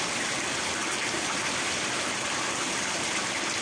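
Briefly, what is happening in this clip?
Heavy rain pouring down: a steady, even hiss with a few faint drip ticks scattered through it.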